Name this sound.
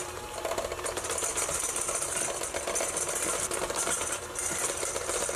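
hand mixer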